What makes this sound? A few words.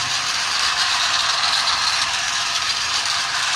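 RC car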